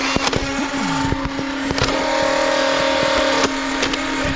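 Motorized Nerf Mega blaster's flywheels spinning with a steady whine, held revved while aiming, with sharp clicks scattered through it.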